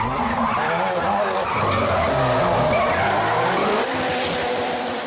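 Ford Fiesta rally car drifting, its engine revving up and down while the tyres squeal and skid.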